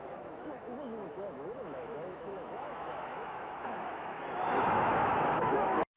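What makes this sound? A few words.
crowd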